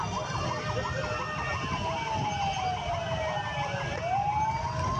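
Emergency-vehicle sirens: one slow wail that rises, falls for a few seconds and rises again near the end, with a fast warbling siren pattern over it, above the noise of a crowd on the move.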